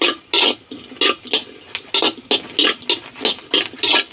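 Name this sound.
spoon in wok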